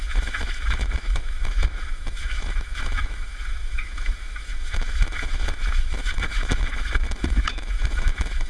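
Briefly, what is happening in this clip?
Mountain bike ridden fast down a rough trail, heard through a GoPro's microphone: a heavy, steady wind rumble on the mic with constant irregular rattling and clatter from the bike over rough ground.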